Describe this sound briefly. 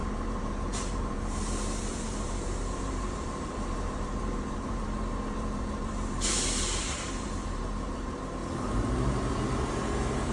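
Chiltern Railways diesel multiple unit standing at the platform with its engines idling: a steady drone with a steady whine, broken by four short hisses of released air.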